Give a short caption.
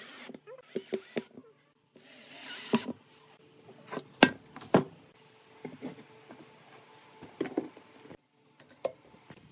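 Cordless drill-driver running in several bursts.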